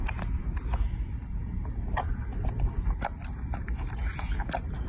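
Baby monkey eating grapes: irregular small wet clicks and smacks of chewing and of grapes being picked from the bunch, over a steady low rumble.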